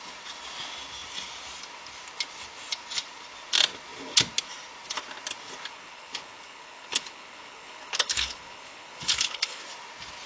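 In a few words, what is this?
crochet hook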